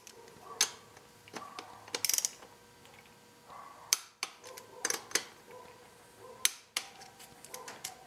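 Socket wrench tightening the rear brake caliper mounting bolts: sharp metallic clicks, a few single ones and a quick run of them about one and a half seconds in.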